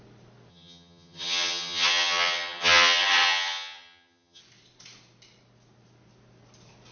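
Two loud clattering crashes, each lasting about a second and ringing on, as a beagle scrambles down off a kitchen counter, followed by a few faint clicks.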